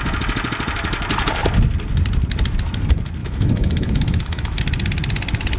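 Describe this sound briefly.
A 7.5 hp long-tail outboard engine running at speed and driving the kayak, with a rapid, even beat.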